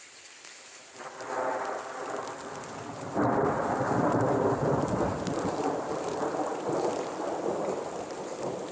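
Thunder over steady rain. A rumble starts about a second in and breaks into a loud crack about three seconds in, then rolls on, slowly fading.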